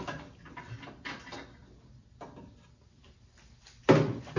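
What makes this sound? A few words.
ratchet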